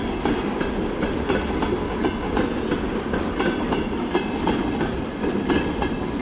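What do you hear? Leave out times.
Railway tank cars of a long freight train rolling past at steady speed, their wheels clattering continuously over the rail joints.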